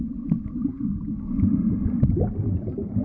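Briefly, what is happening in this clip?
Underwater rush and rumble of churning surf in the breaking zone over a shallow rocky reef, muffled as heard from inside a camera's waterproof housing. Many sharp clicks and crackles come through it.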